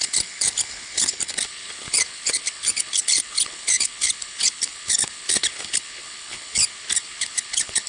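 Small metallic clicks and ticks, a few a second at uneven spacing, from a hex key working the bolts of a mountain-bike stem and its handlebar clamp. Near the end the clicking stops and a low steady hum takes over.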